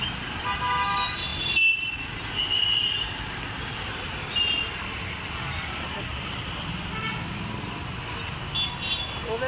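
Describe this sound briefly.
Busy street traffic: car and motorbike engines run steadily past.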